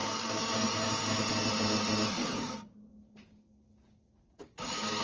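Lenco electric trim actuator running, driving the jet pump's trim nozzle with a steady motor whine. It stops about two and a half seconds in, falls quiet for about two seconds, then starts again abruptly and keeps running.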